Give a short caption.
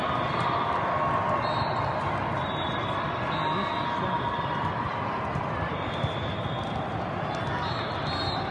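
Ambience of a busy volleyball tournament hall: many voices talking and calling over one another, with scattered thuds of volleyballs being hit and bouncing across the courts.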